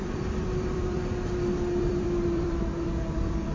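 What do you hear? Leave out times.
Electric drive motor of a Porsche 914 EV conversion whining under load as the car climbs a steep hill in first gear on a nearly flat battery, heard from inside the cabin over low road rumble.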